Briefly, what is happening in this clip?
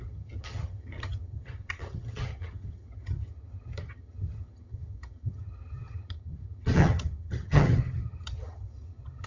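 Small clicks and light knocks of gloved hands working in an opened 2012 Mac Mini as its RAM modules are released and pulled from their slots.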